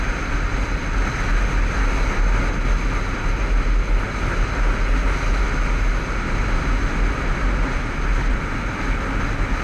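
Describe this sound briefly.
Steady wind rush over the microphone, with a Honda CBF500 parallel-twin motorcycle engine running at an even cruising speed underneath.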